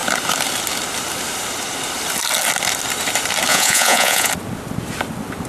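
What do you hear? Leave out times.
Handling and cooking sounds of a flatbread on a hot stone slab over a wood fire.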